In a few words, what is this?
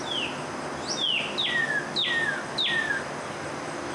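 cardinal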